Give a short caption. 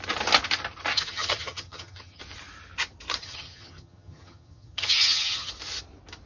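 A large sheet of origami paper rustling and sliding on a cutting mat as it is unfolded and smoothed flat by hand.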